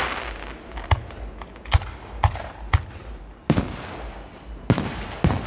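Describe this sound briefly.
Aerial fireworks shells bursting.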